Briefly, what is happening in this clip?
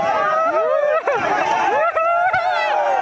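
Crowd of spectators at a water buffalo fight, shouting and calling out, many voices overlapping at once.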